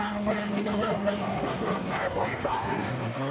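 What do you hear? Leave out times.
Two small four-cylinder street cars, Honda Civics, held at steady high revs side by side at a drag-race start line.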